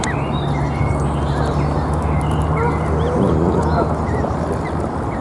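Canada goose goslings squeaking: many short, high chirps overlapping throughout, over a steady low hum.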